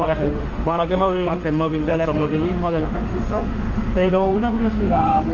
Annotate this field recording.
Pacífico Puente Abierto - Transecto - Calle Caridad